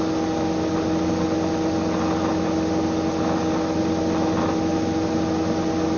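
Light training helicopter heard from inside the cockpit on the final stage of a slow approach to land. It makes a steady drone with a constant hum that does not change in pitch or level.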